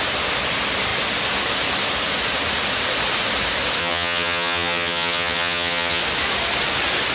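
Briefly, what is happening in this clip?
Waterfall.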